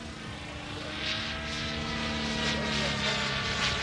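Electric RC speed helicopter (Suzi SS 16s, 700 size, on a 16-cell battery) in flight: a steady whine with rushing, pulsing rotor noise that grows louder about a second in.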